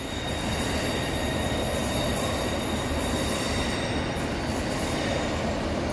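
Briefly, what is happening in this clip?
Northern Class 156 Sprinter diesel multiple unit running slowly into the platform: underfloor diesel engines and wheels rumbling on the rails, with thin high wheel squeal as the carriages pass.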